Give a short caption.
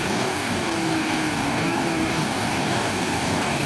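Floodwater spilling over a small dam's overflowing spillway, a loud steady rush of falling and churning water.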